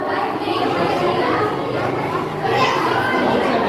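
Many children talking and calling out at once, a steady babble of overlapping young voices with no one voice standing out.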